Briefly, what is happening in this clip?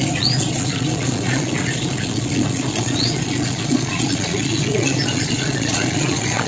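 Steady background noise, an even hiss over a low hum.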